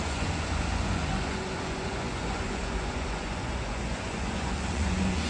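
Buses and traffic running on a wet road: a steady low engine rumble under an even hiss.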